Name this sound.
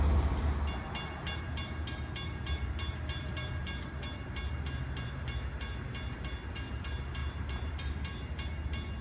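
crossing bell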